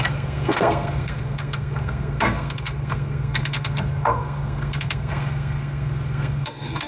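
A torque wrench ratcheting on the primary clutch bolt of a UTV's CVT as the bolt is run down toward 95 ft-lb, giving irregular sharp metallic clicks and clinks. A steady low hum runs underneath.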